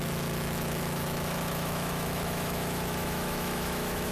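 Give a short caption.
Stock car's V8 engine running hard at high revs, heard from inside the car, very loud over a constant rush of wind and road noise.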